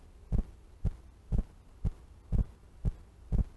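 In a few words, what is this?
knocking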